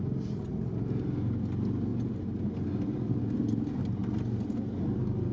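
The air-cooled V4 engine of a ZAZ-968M Zaporozhets running steadily under load on a dirt track, heard from inside the cabin, with scattered light knocks and rattles from the body.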